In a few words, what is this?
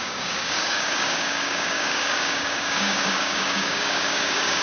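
sewing machine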